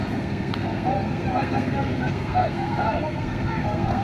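Voices of several people talking and calling out at a distance, overlapping, with one short sharp tap about three quarters of a second in.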